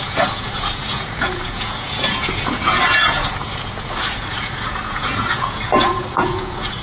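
Wooden spatula stirring and scraping raw chicken pieces through onion masala in a heavy pot, with a faint sizzle, mixing in the salt. Two sharp knocks near the end.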